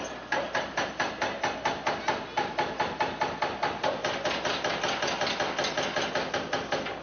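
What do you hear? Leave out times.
Hydraulic breaker on a Hitachi excavator's arm pounding masonry in rapid, steady blows with a ringing metallic tone.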